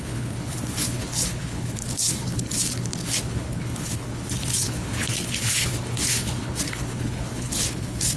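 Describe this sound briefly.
Boning knife cutting through the fat cap of a Kuroge Wagyu outer plate (kappa) while a gloved hand peels the fat away.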